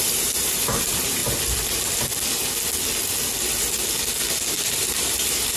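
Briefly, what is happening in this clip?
Chopped onion and garlic sizzling in hot oil in a frying pan, a steady hiss with a few light clicks.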